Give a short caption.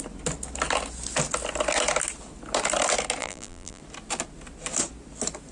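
Hobby-knife blade scraping and slicing at the glued flaps of a cardboard toy box, with scattered sharp clicks and taps as the box is handled.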